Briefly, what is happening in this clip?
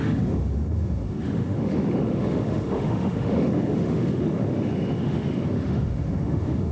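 Steady, rough wind noise buffeting an outdoor camcorder microphone.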